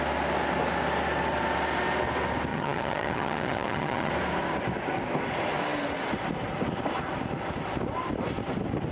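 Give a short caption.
Inside a TH3501 diesel railcar under way: the engine and wheels on the rails run steadily.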